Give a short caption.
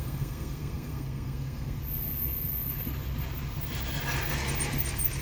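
Car engine and road noise heard from inside the cabin while driving: a steady low rumble.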